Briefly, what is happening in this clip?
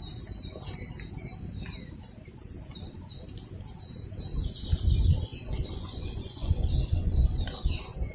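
Songbirds singing faint, high, thin notes in rapid repeated phrases, almost without pause, over an uneven low rumble.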